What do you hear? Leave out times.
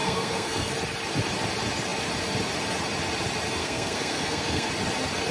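Flywheel grinding machine running: a motor-driven cup grinding stone grinding the face of a spinning truck flywheel, a steady mechanical grinding noise with a steady whine over it.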